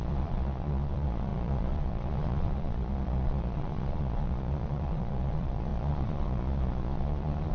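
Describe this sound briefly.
Scania P410 truck driving along, heard from inside the cab: its diesel engine gives a steady low drone over road noise, with no change in pace.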